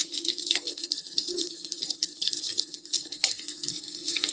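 Hot ghee sizzling and crackling in a frying pan around frying mince-and-potato kebabs, with a steady low hum underneath.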